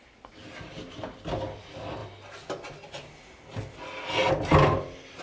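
Stainless steel sink being lowered into its cutout in an ash butcher block countertop and shifted into place: irregular knocks and scraping of metal against wood, loudest about four and a half seconds in.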